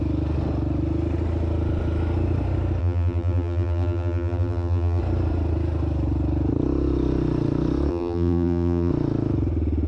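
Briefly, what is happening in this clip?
An off-road vehicle's engine running steadily close by, at an even, unchanging pitch like an idle.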